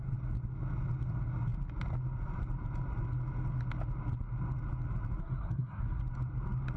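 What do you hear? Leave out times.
Steady low wind rush over a bike-mounted camera's microphone as a road bike races at about 21 to 30 mph.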